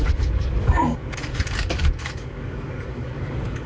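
A plastic 3x3 Rubik's cube being solved by hand, its layers turned in quick succession with a run of irregular clicking and clacking.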